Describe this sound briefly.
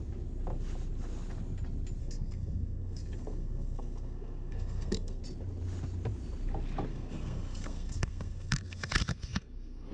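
Fishing boat's engine running steadily, a low rumble.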